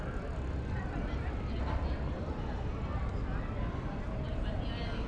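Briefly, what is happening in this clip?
City street ambience: a steady low rumble of traffic with indistinct chatter of people nearby.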